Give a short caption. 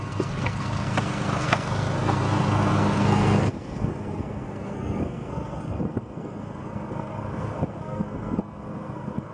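Car driving, heard from inside the cabin: engine and road noise build steadily.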